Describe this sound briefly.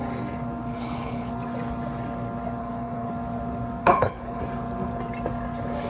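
Milk poured from a plastic gallon jug into stainless steel milk pitchers, over a steady hum. A few knocks of the jug and pitchers on the counter.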